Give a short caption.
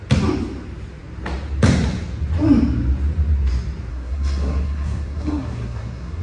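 Thuds and slaps of bodies and bare feet on training mats during a close-range karate self-defence drill.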